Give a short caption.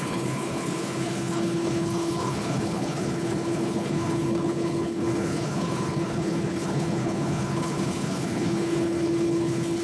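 Forced-air gas ribbon burner firing a forge at about 2 PSI: a loud, steady roar of flame and blown air, with a steady humming tone running through it that swells now and then.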